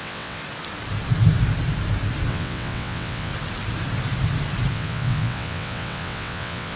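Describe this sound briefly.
Steady rain with two low rumbles of thunder.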